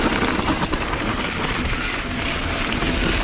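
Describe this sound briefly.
Wind buffeting the microphone and tyres running over a rough dirt trail as a Kona Process 134 mountain bike is ridden, with many small rattles and knocks from the bike.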